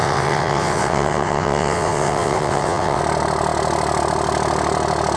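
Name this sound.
diesel truck exhaust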